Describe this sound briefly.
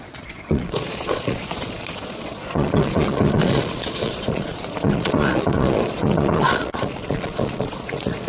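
Close-up eating sounds: a pig trotter being gnawed and sucked.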